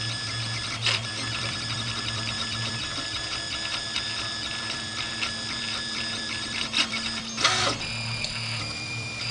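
RepRap 3D printer running a print: the stepper motors whine in steady tones that shift and drop out as the print head changes moves, over a low hum. There are a few sharp clicks, about half a second in and twice near the end.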